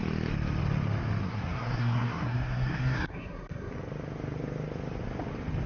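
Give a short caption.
Road traffic passing close: the engine drone of a heavy truck and other motor vehicles over a steady rush of road noise.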